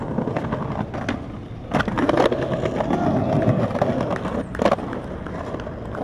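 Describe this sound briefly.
Skateboard wheels rolling over paving with a steady rumble, broken by several sharp clacks of the board.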